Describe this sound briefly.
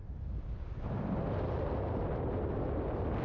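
Airflow buffeting the camera microphone of a paraglider in flight.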